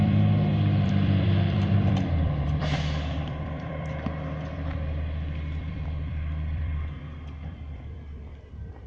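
Diesel engine of a recycling truck running steadily, its pitch dropping about one and a half seconds in, with a short hiss about a second later; the engine fades out near the end.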